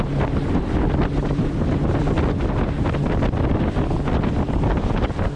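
Wind buffeting the microphone of a boat under way at speed across open sea, over the steady drone of its Yamaha 90 hp outboard and the hull slapping through the chop.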